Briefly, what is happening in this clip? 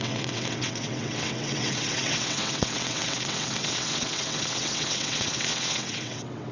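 A steady electrical hum.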